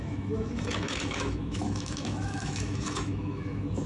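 Light, scattered clicks and taps of kitchen utensils being handled, over a low steady hum.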